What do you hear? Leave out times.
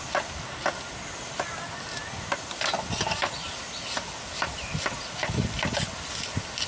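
A kitchen knife slices through a whole watermelon, giving a string of sharp, irregular crunching clicks as the blade cracks through the rind.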